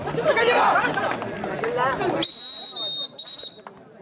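Players and spectators shouting during a kabaddi tackle, then a referee's whistle about halfway through: one long blast followed by a couple of short blasts, calling the raid over after the raider is tackled.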